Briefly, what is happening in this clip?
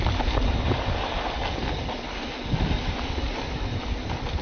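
Wind buffeting the microphone and a YT Capra mountain bike rolling fast down a dirt singletrack.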